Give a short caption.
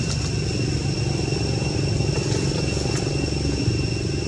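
Steady background noise: a constant low rumble with a continuous high-pitched whine over it, and a few faint clicks.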